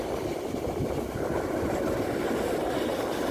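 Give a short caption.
Sea surf: small waves breaking and washing up a coarse-sand beach.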